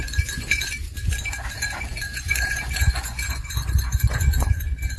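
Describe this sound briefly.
Collar bells on hunting dogs jingling and ringing with a steady, bright tinkle as the dogs search through the grass for hare scent, over a low rumble.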